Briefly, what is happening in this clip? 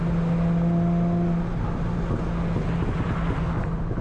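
Nissan 350Z's 3.5-litre V6 heard from inside the cabin, revving up in a few rising pulls with short breaks between them.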